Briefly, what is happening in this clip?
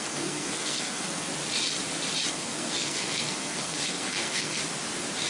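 Dovo Shavette straight razor with a Fromm blade cutting through lathered whiskers: faint, short scratchy strokes coming in quick clusters. A couple of soft knocks.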